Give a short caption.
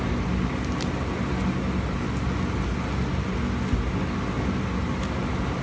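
Steady low background rumble and hum, with a few faint light crinkles as a thin plastic bag is slid off a power bank.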